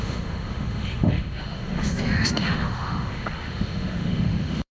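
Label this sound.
crowd murmur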